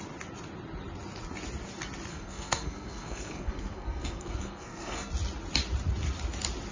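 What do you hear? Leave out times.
Hands handling a bundle of paperback workbooks, with rustling and a few light clicks and taps.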